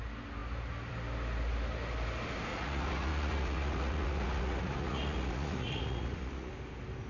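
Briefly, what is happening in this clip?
A motor vehicle passing.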